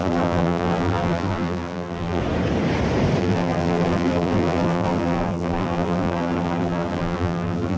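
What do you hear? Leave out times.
Ocean surf.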